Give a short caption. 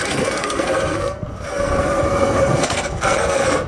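Electric wood lathe running with a steady hum while a hand-held turning tool cuts the spinning wooden disc, a rasping scrape of shavings. The cutting noise breaks off briefly a few times.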